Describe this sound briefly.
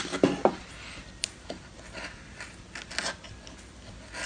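Carving knife cutting into a small wooden blank by hand, making stop cuts and slicing off shavings.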